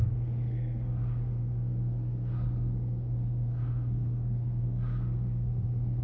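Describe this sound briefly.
A steady low room hum.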